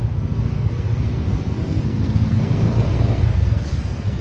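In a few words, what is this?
scooter engine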